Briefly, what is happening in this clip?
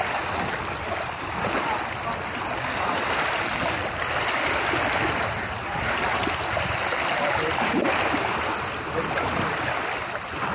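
Shallow lake water lapping and sloshing at the shoreline, a faint steady wash with no speech.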